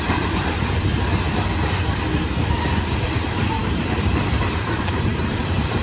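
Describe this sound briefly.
Freight train rolling past: a steady rumble of the cars on the rails.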